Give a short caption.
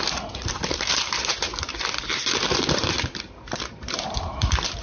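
Plastic wrapper of a 2023 Bowman Baseball trading-card pack being torn open and crinkled by hand.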